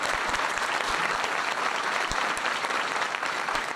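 Audience applause: many hands clapping steadily and densely, with the cast on stage clapping along.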